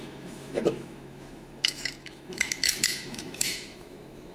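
Laugo Alien pistol parts clicking and sliding as they are fitted back together during reassembly: a soft knock about a second in, then a run of sharp metallic clicks and scrapes between about two and four seconds in.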